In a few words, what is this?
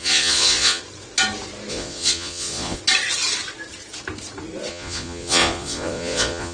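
stirring pot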